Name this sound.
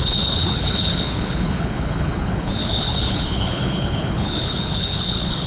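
squeal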